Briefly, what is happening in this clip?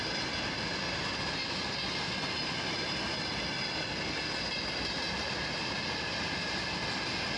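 Freight train wagons rolling past: steady rumble and clatter of steel wheels over the rails, with a steady high-pitched squeal from the wheels running over it.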